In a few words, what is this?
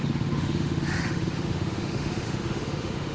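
engine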